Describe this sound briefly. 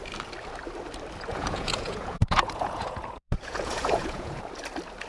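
Shallow river water rushing and splashing around a wading angler, with many small irregular splashes.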